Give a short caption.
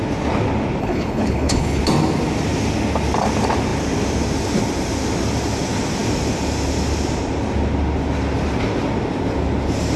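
Steady workshop machinery noise with a pulsing low hum and an on-off hiss.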